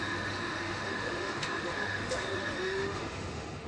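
Electric sev extruder machine running steadily with a constant motor hum, pressing dough strands into a kadhai of hot frying oil, which sizzles. There is a sharp click about one and a half seconds in, and faint voices underneath.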